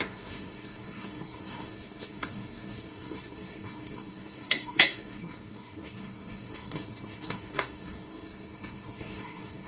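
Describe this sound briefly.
Scattered clinks and light scrapes of crockery as chutney is served from a ceramic bowl onto a plate.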